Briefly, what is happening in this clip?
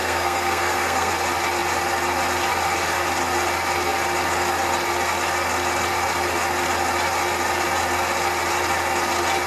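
Electric stand mixer running steadily at one speed, its motor humming as the attachment kneads flour into a soft, sticky dough in the steel bowl.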